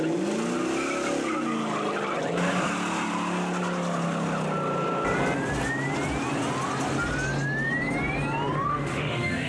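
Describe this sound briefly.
Engines of several G-body Chevrolet cars revving and pulling away one after another, their pitch rising and falling repeatedly.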